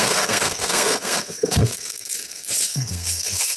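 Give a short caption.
Camping gear being handled: rustling and knocks.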